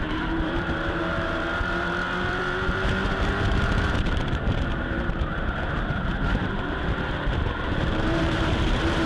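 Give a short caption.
Race truck's engine heard from inside the cockpit at speed, its pitch rising and falling over steady rushing noise.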